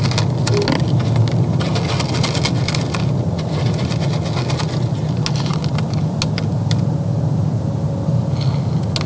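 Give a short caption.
Whitetail bucks feeding from a pan close to the microphone: a steady run of small crunches and clicks as they chew and nose through the feed, over a steady low hum.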